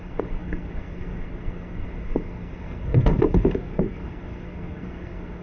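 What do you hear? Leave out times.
Irregular sharp knocks and taps.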